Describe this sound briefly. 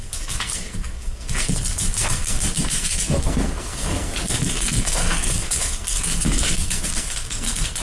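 A dachshund and a beagle mix playing on a hardwood floor: claws clicking and scrabbling on the wood.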